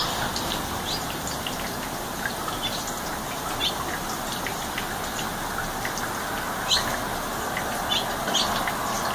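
Small songbirds chirping: short, high, scattered chirps, a few louder ones about six and a half and eight and a half seconds in, over a steady wet-sounding hiss.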